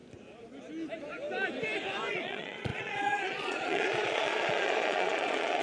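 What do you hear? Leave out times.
Football crowd.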